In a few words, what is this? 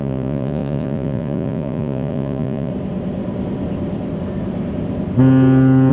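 ship horn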